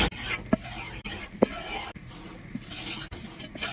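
Steel kitchen knife blade stroked across a wooden stropping block to remove the burr left by sharpening: one louder swipe at the start, then faint rubbing strokes with a few light clicks.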